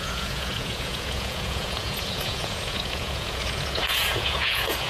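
Onions and tomatoes frying in oil in a pan, a faint steady sizzle. About four seconds in the sizzling grows louder, with a few sharp knocks.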